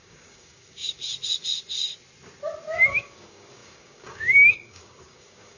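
Short whistled calls: a quick run of five high chirps about half a second in, then two rising whistles, the second and loudest about four seconds in.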